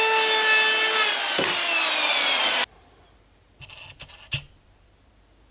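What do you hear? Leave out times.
Wooden knocks and thumps as the cut-out disc of the tabletop is lifted out of its round hole.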